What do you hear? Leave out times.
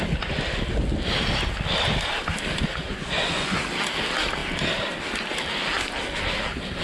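Wind buffeting the microphone over choppy water lapping at a kayak's hull, with a few faint scattered clicks.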